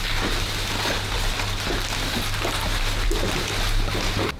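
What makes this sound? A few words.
noise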